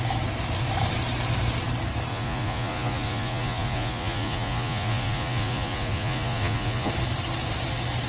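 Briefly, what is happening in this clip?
Sliced bitter melon and onion sizzling as they stir-fry in a frying pan, a steady frying hiss with a low hum underneath.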